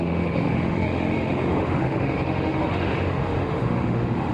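Steady, loud road noise heard from a moving bicycle in city traffic: a rush of wind on the handlebar-mounted camera's microphone mixed with the low, steady hum of nearby vehicle engines.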